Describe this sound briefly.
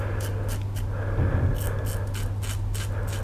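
Muhle R108 double-edge safety razor with a new blade cutting through lathered stubble: a faint, rapid, irregular crackle of short scraping clicks as the razor is drawn over the face.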